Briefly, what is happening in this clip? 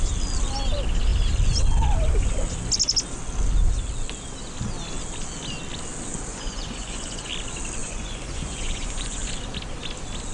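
Grassland ambience.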